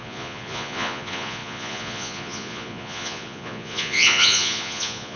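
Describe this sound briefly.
A blade being drawn through a sheet of Styrofoam, making a scratchy, rasping sound in short strokes.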